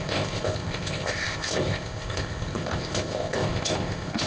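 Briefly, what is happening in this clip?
Two Beyblade X tops, Tyranno Beat 4-80 Rush and Dran Sword 3-60 Low Flat, spinning in a clear plastic stadium: a steady whirring grind of their tips on the floor with many sharp, irregular plastic clacks.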